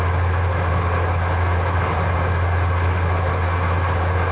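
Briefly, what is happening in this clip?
Feed mixer running steadily with a loud low hum while it mixes a batch of pig feed.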